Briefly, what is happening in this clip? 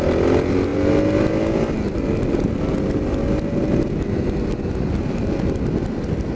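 Motorcycle engine accelerating through the gears, its pitch rising in several runs, under steady wind rumble on the microphone.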